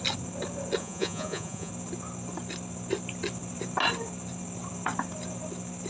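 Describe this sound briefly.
Close-miked chewing of a crisp cucumber slice, a steady run of small crunching clicks.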